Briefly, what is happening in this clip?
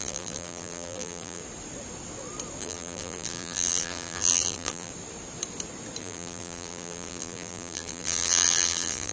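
Fishing reel clicking while a hooked fish is fought: scattered single clicks with five short runs of rapid, denser clicking.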